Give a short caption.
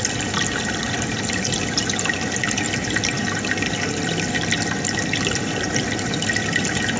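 Aquarium water bubbling and trickling: a steady stream of small pops and splashes as air bubbles rise from an air stone and the filter turns the water over.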